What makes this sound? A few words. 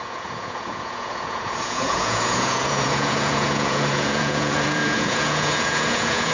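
diesel train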